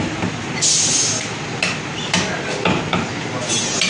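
Meat cleaver chopping through a goat leg, meat and bone, on a wooden tree-trunk chopping block: a series of chops, roughly one every half second to second.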